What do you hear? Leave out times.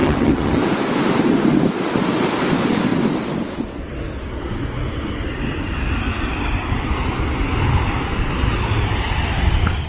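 Ocean surf breaking and washing in a steady rush, with wind buffeting the microphone.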